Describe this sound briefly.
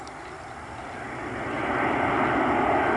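Boeing 737-800 airliner on landing approach passing low overhead on its two CFM56-7B turbofan engines.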